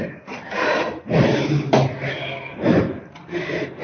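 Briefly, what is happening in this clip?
A man panting hard.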